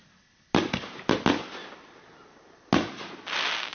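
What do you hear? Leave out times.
Aerial fireworks shells booming.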